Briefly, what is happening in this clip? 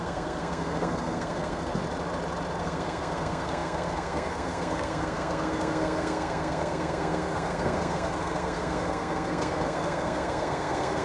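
English Electric Class 50 diesel locomotive's 16-cylinder engine running steadily as it hauls its coaches slowly closer, growing steadily louder.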